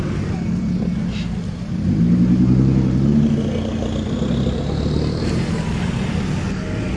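Cars rolling slowly past with a low engine and exhaust rumble. About two seconds in, a louder engine rises in revs, and a faint rising whine follows a few seconds later.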